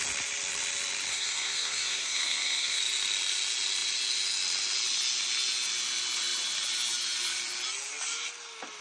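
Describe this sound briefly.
Angle grinder cutting the threaded end off a steel pipe nipple.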